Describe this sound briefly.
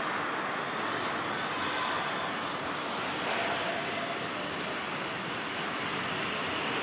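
Oxy-fuel gas cutting torch burning through a thick iron billet: a steady hiss from the flame and cutting-oxygen jet, unbroken and even in level.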